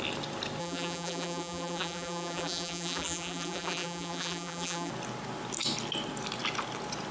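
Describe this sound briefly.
Close-miked chewing and eating of wide hand-pulled biang biang noodles, with scattered sharp clicks and crackles from the chopsticks and the sauced noodles.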